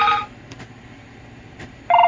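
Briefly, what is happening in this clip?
Samsung BlackJack II SGH-i617 smartphone's speaker playing ringtone previews.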